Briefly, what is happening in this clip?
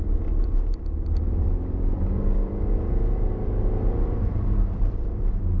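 Toyota MR2's engine heard from inside the cabin on a lap, revving up and easing off again and again as it pulls through the gears and lifts for corners, over a heavy low road rumble.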